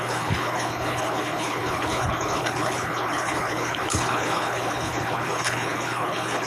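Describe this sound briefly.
Scattered small metallic clicks and taps as pliers work at the wire pin through the minute arbor of a 1950 Schatz cuckoo clock movement.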